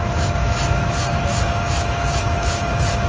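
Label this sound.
pencil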